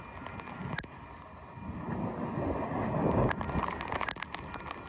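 Freight train of covered hopper cars rolling past: a steady rumble that swells about three seconds in, with sharp wheel clicks over the rail joints and wind buffeting the microphone.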